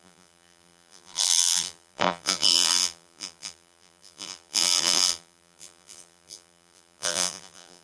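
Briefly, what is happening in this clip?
Utensils clinking and scraping against a metal ramen pot and ceramic and glass bowls while noodles are served out, in several separate bursts of clatter with pauses between.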